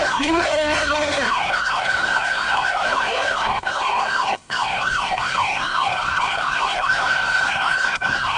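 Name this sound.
siren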